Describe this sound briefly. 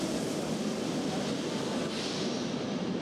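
Locomotive-hauled passenger train pulling into the station.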